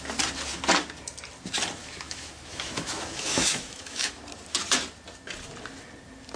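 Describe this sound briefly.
Scattered light knocks, clicks and rustles of someone moving about in the small, hollow cabin of a fiberglass catamaran, with a few louder scuffs.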